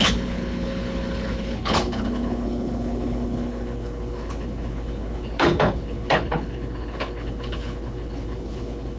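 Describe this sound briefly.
Hava mini portable countertop dishwasher running its wash cycle: a steady motor hum, with irregular clicks and clinks of the dishes and silverware rattling inside.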